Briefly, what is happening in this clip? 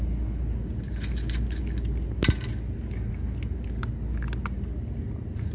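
A cat eating dry kibble from a stainless steel tray: irregular crunches and small clicks of kibble and teeth against the metal, with a few sharper clinks, over a steady low rumble.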